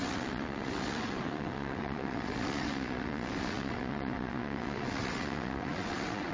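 Cargo pump room machinery of a tanker ship running: a loud, steady drone with a constant low hum and a hiss on top that swells and fades irregularly.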